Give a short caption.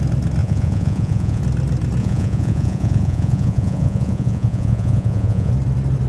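Street rod's engine idling steadily through its side-exit twin exhaust tips, a low, even rumble with no revving.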